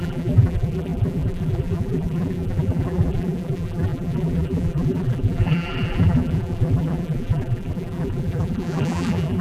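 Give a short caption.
Steady low rumble of a vehicle driving, heard from inside the cabin, with a few brief higher-pitched sounds over it.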